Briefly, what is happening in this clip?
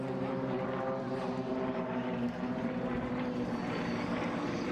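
Piston engines and propellers of four aerobatic monoplanes flying in close formation, running steadily, their engine note slowly falling in pitch as they pass.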